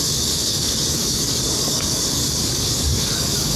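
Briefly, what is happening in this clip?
Wind blowing on a phone microphone: a steady low rumble under a constant high hiss.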